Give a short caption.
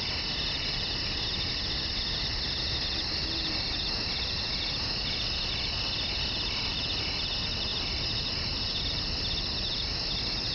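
Night insect chorus, crickets among them, a steady high pulsing trill.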